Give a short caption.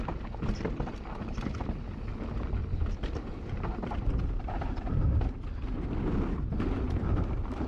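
A mountain bike descending a rough dirt and gravel trail: the tyres rumble over the ground and the bike rattles and knocks over bumps, with wind rushing over the action-camera microphone.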